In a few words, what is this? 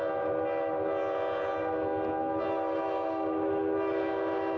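train horn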